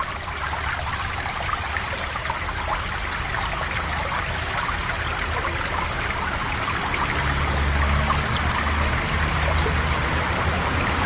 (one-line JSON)
{"title": "Odenthal, Liesenberger Mühle - little creek", "date": "2010-08-11 18:35:00", "latitude": "51.04", "longitude": "7.18", "altitude": "153", "timezone": "Europe/Berlin"}